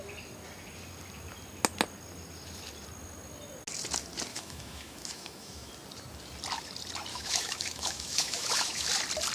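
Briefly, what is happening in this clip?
Shallow water splashing and trickling in irregular bursts as a hand stirs and scoops at the edge of a pond.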